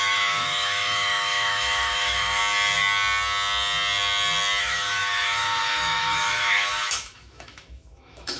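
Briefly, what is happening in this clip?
Wahl Senior hair clipper fitted with a 6 mm guard, running with a steady buzz while it roughs down the bulk of the beard on the side of the face.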